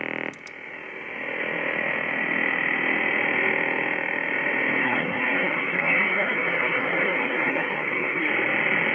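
Icom IC-R71E shortwave receiver in LSB: the buzz of a Russian over-the-horizon radar cuts off with a click about half a second in as the noise blanker is switched in, leaving steady band hiss and static. Near the end another click brings the radar buzz back.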